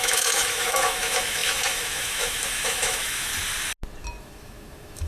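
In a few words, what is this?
frying oil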